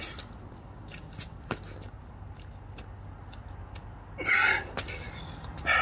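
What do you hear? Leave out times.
A man breathing hard from exertion, with short forceful exhales.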